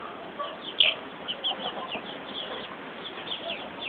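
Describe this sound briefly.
A group of three-week-old chicks peeping continually: many short, high, falling cheeps overlapping.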